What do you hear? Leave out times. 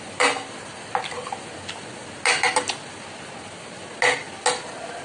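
Metal spoon and fork clinking and scraping against a ceramic plate while scooping food: a few sharp, short clinks at irregular moments.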